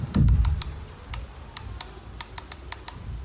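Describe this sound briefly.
Rapid light clicking and ticking as a hot glue gun is handled and its nozzle worked with the fingers, with a few dull low thumps.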